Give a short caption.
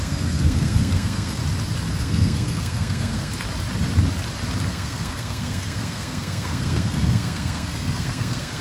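Gentle rain falling, with thunder rumbling deep and rolling, swelling and fading in waves.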